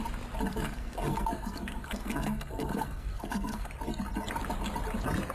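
Water glugging out of a large upturned water-cooler jug as a man drinks straight from its neck, in a steady run of glugs, two or three a second.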